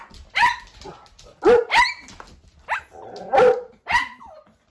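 Small dog barking excitedly: about eight sharp, high-pitched yaps at uneven intervals.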